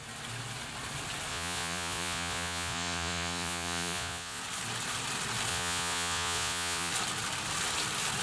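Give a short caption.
Toyota Raize driving on a wet road in the rain.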